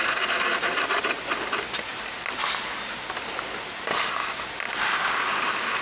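Handling noise on a Canon Rebel T3 (1100D) DSLR and its 18-55mm kit lens, picked up by the camera's built-in microphone: a faint rustling hiss with a few sharp clicks, the loudest about two and a half and four seconds in.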